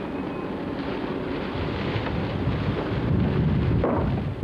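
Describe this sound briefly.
Outdoor camcorder sound.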